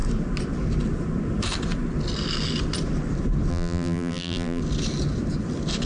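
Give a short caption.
Small clicks and light scraping of plastic and metal parts as a carburetor, its gasket and the plastic air-filter housing are fitted back onto a Ryobi two-stroke string trimmer's engine and a mounting bolt is worked through them.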